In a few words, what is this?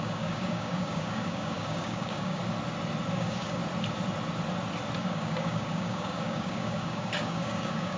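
dishes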